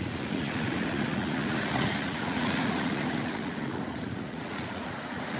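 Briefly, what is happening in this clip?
Lake Superior waves breaking and washing against an ice-crusted shore, a steady rushing surf that swells and eases as each wave comes in, with wind blowing across the microphone.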